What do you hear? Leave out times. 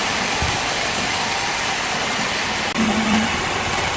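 An engine running steadily.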